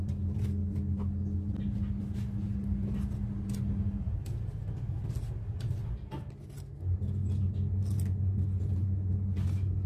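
A perforated metal frying spatula clicking and scraping as fried tempeh fritters (mendoan) are slid off it onto banana leaves in a plastic tray. Under the clicks a steady low hum runs, dropping out for a couple of seconds near the middle.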